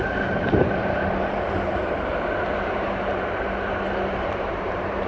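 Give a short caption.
Ship engines droning steadily as a large container ship and a harbor tugboat pass close by.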